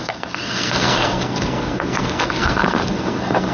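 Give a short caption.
Camera handling noise.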